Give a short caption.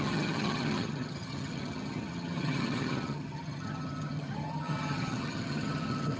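Lifted mud truck on big tractor tires churning through a deep mud pit, its engine rising and falling with the throttle.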